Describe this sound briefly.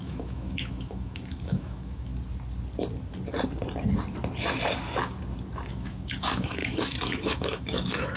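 Close-miked mouth sounds of a person eating oat fufu and bitterleaf soup by hand: chewing, wet lip smacks and many short sharp clicks.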